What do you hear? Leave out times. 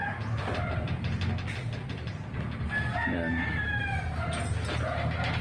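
Chickens clucking in the background.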